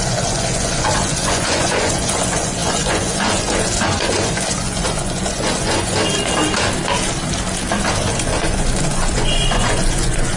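Wooden spatula stirring and scraping a bubbling onion-tomato masala in a pressure cooker pot, with irregular knocks against the pot over a steady sizzle.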